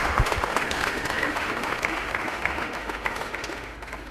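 Audience applauding, the clapping fading steadily and dying away near the end.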